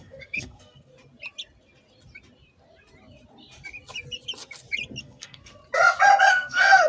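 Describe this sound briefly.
Young Aseel chickens peeping with short, high chirps.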